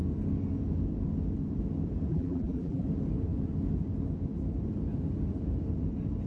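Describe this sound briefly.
Cabin noise of a Boeing 737-300 climbing after takeoff: the steady low rumble of its CFM56 engines and the rush of air, heard from a seat over the wing.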